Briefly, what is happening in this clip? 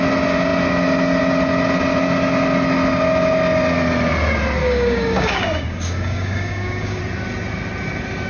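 The propane engine of a 2002 Tailift FG25C forklift running, its pitch rising and falling as it drives and manoeuvres.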